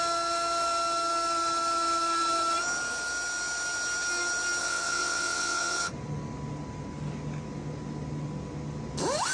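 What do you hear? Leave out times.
High-speed power tools grinding and drilling out bonnet-pin slots in a carbon fibre bonnet: a steady high whine that changes pitch across several cut-together stretches.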